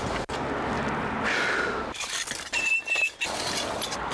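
The metal frame of a pop-up canopy tent rattling, clicking and squeaking as it is pushed up and extended, with a short high squeak about three seconds in. A car passing on the road adds a steady noise in the first half.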